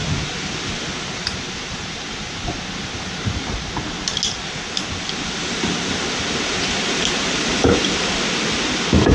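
Light metal clicks and taps of a new piston, wrist pin and connecting rod being handled and fitted together in a bench vise, a handful of them scattered and the sharpest about halfway through, over a steady hiss.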